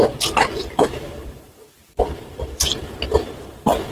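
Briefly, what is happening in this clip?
Close-miked mukbang chewing.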